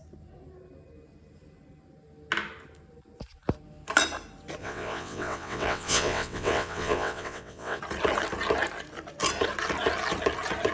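A steel ladle stirs and scrapes curd and masala around a kadhai in quick, repeated strokes. The stirring starts about three and a half seconds in, after a quiet start and a brief burst of noise a little before three seconds.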